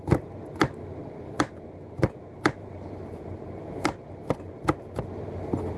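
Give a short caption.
Kitchen knife chopping garlic cloves on a cutting board.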